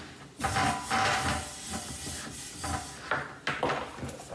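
An electric indoor grill being handled: its non-stick grill plate rubbing and scraping on the base as it is shifted and seated, then several light knocks and clicks near the end.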